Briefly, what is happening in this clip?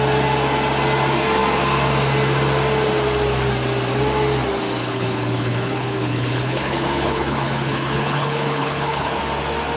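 Combilift C-series multi-directional forklift running, a steady machine hum and whine that drifts slightly in pitch as it moves.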